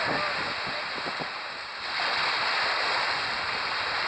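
Sea waves washing onto the beach, the hiss of the surf swelling again about two seconds in.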